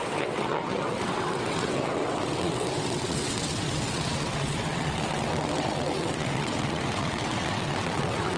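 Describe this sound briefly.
The two radial piston engines of a DC-3-type airliner running with propellers turning as it taxis past close by: a loud, steady drone.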